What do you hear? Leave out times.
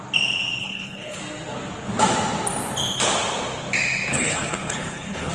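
Badminton doubles rally.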